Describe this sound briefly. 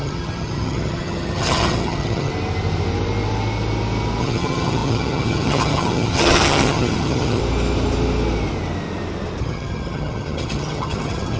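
A 1996 Nova Bus RTS transit bus heard from on board: the engine idles steadily.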